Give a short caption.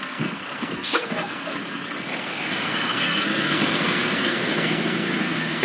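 Automated side-loading garbage truck running while its hydraulic arm dumps a trash cart and sets it back down.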